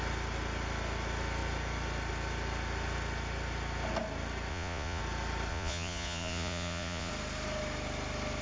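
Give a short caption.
Cord King M1820 firewood processor running steadily on its engine.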